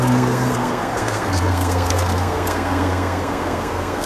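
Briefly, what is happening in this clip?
Small clicks and taps from capacitors and a power-supply circuit board being handled and turned over.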